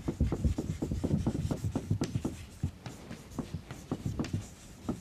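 Chalk writing on a chalkboard: a quick, irregular run of faint taps and short scratches as words are written.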